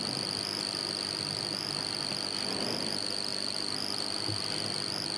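A steady, slightly wavering high-pitched whine over faint hiss: background noise with no speech.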